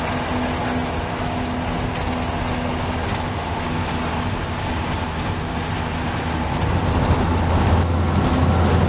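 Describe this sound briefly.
A large vehicle's engine running steadily, heard from inside the cab with a strong low hum.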